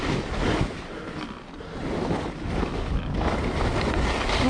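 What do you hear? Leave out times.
Skis hissing and scraping through snow in a run of turns, swelling with each turn, with wind rushing over the camera's microphone.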